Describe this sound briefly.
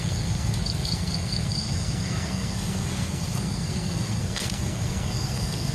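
Forest ambience: a steady high insect drone over a low rumble.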